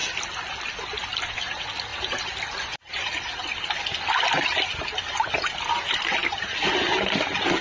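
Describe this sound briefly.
A hand splashing and groping among stones in shallow stream water while the stream trickles steadily.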